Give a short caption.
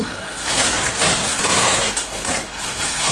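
Packaging rustling and crinkling with irregular crackles as purchases are handled and unwrapped.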